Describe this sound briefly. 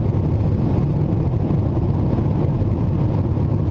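Cabin noise of a Boeing 747-400 in its climb after takeoff: a steady low drone of the four engines and the rushing airflow, unchanging throughout.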